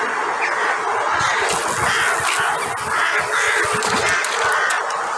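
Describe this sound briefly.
Many birds calling at once in a steady chorus of caw-like calls.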